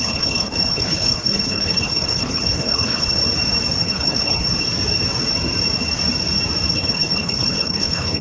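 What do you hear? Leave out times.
Insects droning in a steady, high-pitched whine that holds without a break, over an even background hiss.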